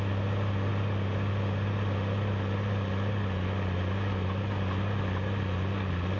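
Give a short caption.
Case IH Steiger 535 tractor's Cummins QSX15 six-cylinder diesel running hard and steady under full load, pulling a heavy weight-transfer sledge. Its engine note holds nearly constant.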